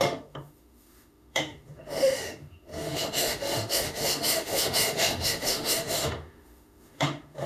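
Craftsman hand file scraping across the edge of a Craftsman axe head: a few short strokes, then a run of quick, even strokes from about two and a half seconds in, a short pause, and more strokes near the end. The axe steel is very hard, and the file is barely cutting it.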